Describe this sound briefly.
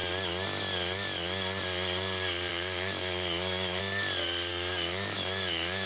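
Small engine of a CY80 walk-behind power tiller running steadily under load while its rotary tines break up dry, cloddy soil; the engine note wavers slightly up and down as the load changes.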